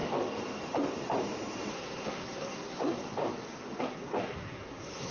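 Tobu 8000 series electric train moving out past the platform, its wheels clacking over rail joints in pairs, over a steady running noise. A short hiss comes near the end.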